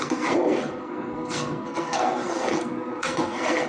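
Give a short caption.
Metal ladle stirring and scraping in an aluminium pot of thick lentil-and-bean curry, giving irregular scrapes and knocks against the pot.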